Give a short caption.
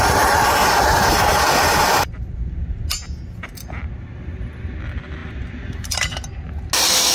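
A hand-held gas torch hissing steadily as its flame heats a broken bolt on a truck air dryer housing.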